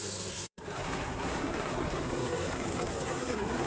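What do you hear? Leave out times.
Motorboat engine running at speed with a steady low drone and a faint high whine.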